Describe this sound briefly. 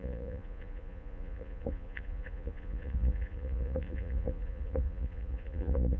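Underwater ambience picked up by a camera in its housing: a steady low rumble of water movement in a rough sea.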